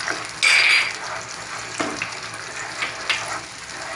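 Wooden spatula stirring and scraping a frying onion-and-spice paste in ghee around a nonstick kadhai, over a light sizzle. A sharp clatter of dishware about a second in is the loudest sound, with a few fainter scrapes later.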